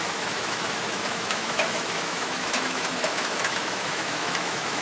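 Steady rain falling, with scattered sharp ticks of drops landing close by, irregularly spaced.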